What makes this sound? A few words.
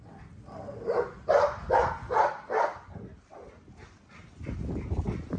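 dog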